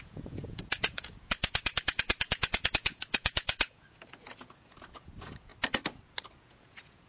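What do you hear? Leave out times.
Hammer blows on the steel frame of a Citroën 2CV chassis, sped up so the strikes come very fast.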